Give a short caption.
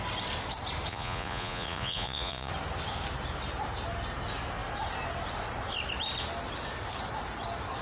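Small birds chirping in many short, high calls over a steady low background noise.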